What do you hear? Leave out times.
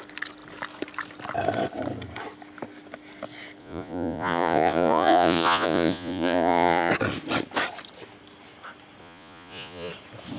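Dogs growling close by.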